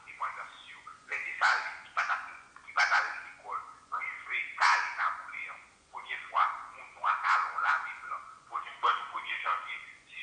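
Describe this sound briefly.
A person speaking continuously, the voice thin-sounding with little low end.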